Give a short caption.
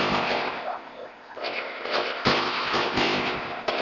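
Aerial fireworks display: a dense, loud barrage of shell bursts and crackle, one bang after another.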